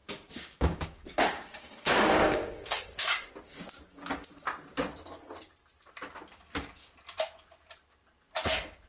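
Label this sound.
rifle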